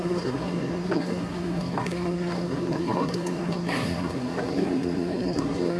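Lakeside evening ambience: a steady low drone of a distant motorboat engine, with insects chirping at a steady pace and small ticks of water lapping. A short hiss about three and a half seconds in.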